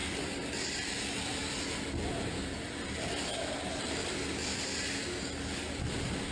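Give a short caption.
Electric RC short-course trucks (Traxxas Slash) racing on a dirt track: a steady mix of motor whine and tyre noise over a constant hum.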